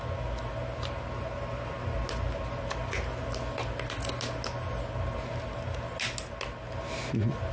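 Small black plastic back-frame pieces of a Samsung Galaxy S7 Edge being pressed and snapped into place by hand: scattered small sharp clicks, several in quick succession, with one duller thump partway through.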